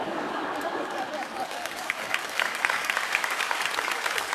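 Theatre audience applauding: a steady, dense patter of many hands clapping that starts suddenly, with a few voices in the crowd during the first second or so.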